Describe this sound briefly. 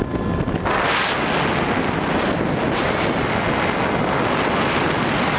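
Wind rushing over the onboard camera microphone of an EPP-FPV foam RC plane in flight, mixed with the steady running of its electric motor and propeller. A faint thin whine steps up and down in pitch a few times.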